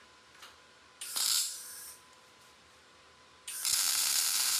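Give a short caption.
Lincoln Electric Power MIG 211 gas-shielded MIG welder running a bead on 1/8-inch steel.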